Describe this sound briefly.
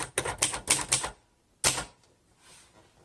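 1956 Royal Quiet De Luxe manual portable typewriter being typed on quickly.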